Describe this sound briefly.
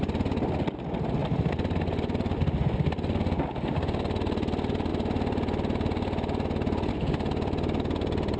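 Go-kart engine running hard, heard from on board the kart, its pitch falling and rising as the driver lifts off and accelerates through the corners.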